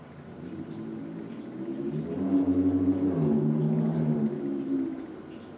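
A woman humming a short tune, a few held notes that step in pitch, swelling in the middle and fading out near the end.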